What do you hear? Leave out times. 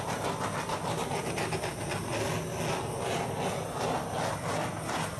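Handheld butane torch: a few faint clicks.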